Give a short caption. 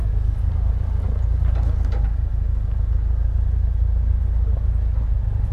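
UAZ-315195 Hunter's engine running at low revs with a steady low rumble while the jeep creeps down a steep slope.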